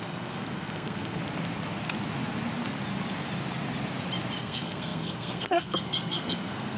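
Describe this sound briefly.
Steady low outdoor background hum.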